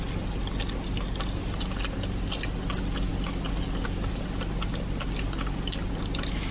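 Close-up chewing of a Takis-coated Korean fried mozzarella stick, with many small clicks from the coating and cheese, over a low steady hum.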